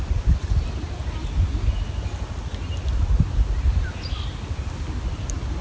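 Outdoor ambience: an uneven low wind rumble on the microphone, with a few faint, short bird chirps now and then.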